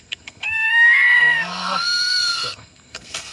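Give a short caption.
Birds of prey calling: two long, harsh, pitched screams with wavering pitch.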